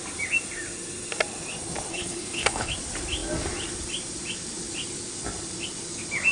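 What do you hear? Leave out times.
Birds chirping.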